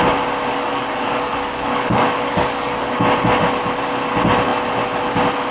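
A steady electrical hum with about half a dozen short, scattered knocks and bumps, likely from handling things on a tabletop.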